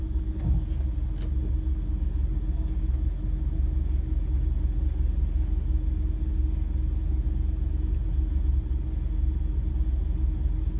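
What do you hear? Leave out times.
Scania CN270UB city bus engine idling with a steady low rumble in the cab.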